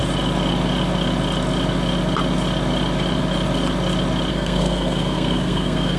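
Steady electrical or mechanical background hum, unchanging throughout, with a single sharp click about two seconds in.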